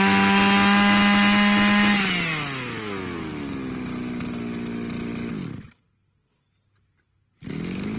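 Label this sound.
brush cutter engine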